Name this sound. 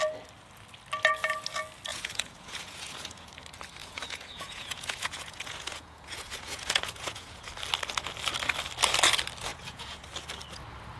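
spoon on skillet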